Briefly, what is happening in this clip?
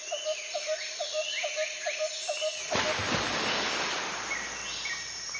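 Birds calling and insects chirping: many short repeated chirps and falling whistles.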